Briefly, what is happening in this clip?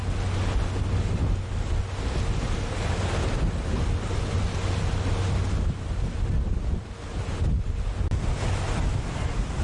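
Wind buffeting the microphone in gusts on the deck of a moving harbour tour boat, over the steady low hum of the boat's engine.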